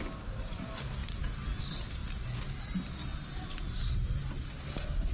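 Metal tongs clicking against a wire grill rack as chicken pieces are turned over a charcoal coal pot. Underneath runs a low rumble, and a short high chirp comes about every two seconds.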